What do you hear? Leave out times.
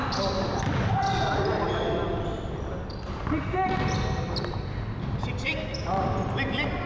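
Indoor pickup basketball game: a basketball bouncing and players' feet on a hardwood court, with players' voices calling out now and then.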